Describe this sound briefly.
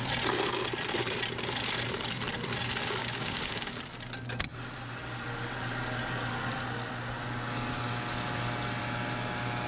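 Soda fountain dispenser running into plastic cups of ice.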